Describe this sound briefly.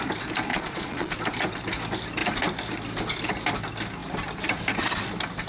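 Galloway 5 HP single-cylinder hit-and-miss gas engine running.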